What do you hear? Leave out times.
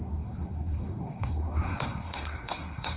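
A metal pestle pounds broken terracotta clay-pot pieces in a small stone mortar, crushing them into red grit.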